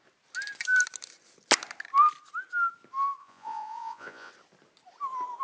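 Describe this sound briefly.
A person whistling a short tune: a run of held notes that step lower.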